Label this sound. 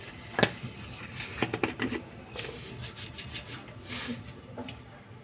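frying oil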